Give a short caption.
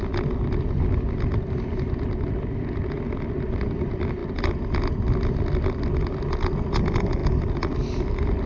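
Bicycle riding at speed on a paved trail: steady rumble and hum of the tyres rolling.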